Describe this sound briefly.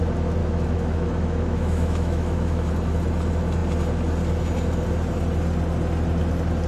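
Bobcat A300 skid-steer loader's diesel engine running steadily while its hydraulic auger drive screws a steel screw pile into the ground. A constant, even hum that holds the same pitch throughout.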